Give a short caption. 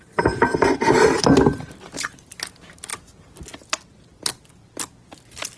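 Thick slime being worked by hand: sticky clicks and small pops scattered throughout as fingers press and pull it.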